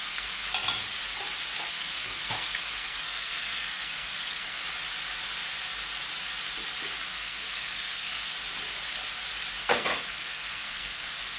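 Mutton pieces, browned onions and ginger garlic paste sizzling in oil in a kadai on a low gas flame: a steady frying hiss. Two brief knocks come about half a second in and near the end.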